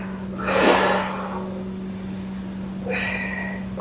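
A woman's forceful exhale during exertion, a noisy whoosh about a second in, followed by two shorter breaths near the end, as she works through Pilates leg lifts.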